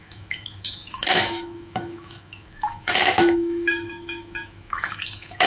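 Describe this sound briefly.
Plastic clothes pegs being lifted out of a glass bowl of water and dropped into a plastic tub: a series of separate sharp clatters and knocks with some water splashing.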